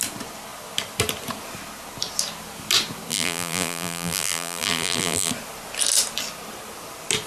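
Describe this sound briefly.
Lego plastic plates and bricks being pressed together and set down on a wooden table: faint, irregular clicks and taps, often several in quick succession, with short pauses between.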